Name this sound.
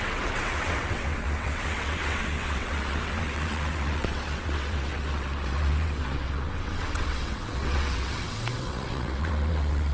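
boat engine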